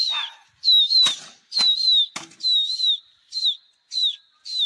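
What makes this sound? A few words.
bird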